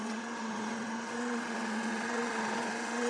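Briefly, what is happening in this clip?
The two-speed electric wiper motor of a 1968 Triumph TR250 running on low speed from a booster pack, driving the cable rack back and forth through the wheelboxes: a steady motor hum that wavers slightly in a regular cycle. It is a bench test of the freshly installed motor, rack and wheelboxes, which work fine and run quietly.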